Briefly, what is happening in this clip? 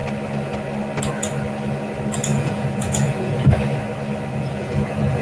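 Scattered computer keyboard keystrokes, a few light clicks at a time, over a steady low electrical hum.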